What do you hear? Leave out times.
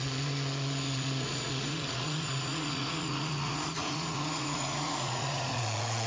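A red International Harvester hot farm pulling tractor's diesel engine running flat out, loud and steady, with a thin high whistle above it as it drags the weight sled.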